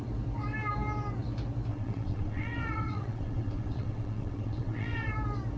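A cat meowing three times, about two seconds apart, each meow sliding down in pitch.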